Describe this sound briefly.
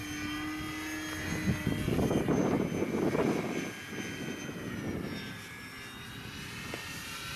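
Radio-controlled model airplane flying overhead.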